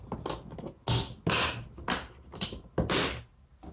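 Gear being handled and moved around in a plastic kayak's cockpit: a string of short knocks and scraping rustles as a battery box is lifted and set down, the longest near the end.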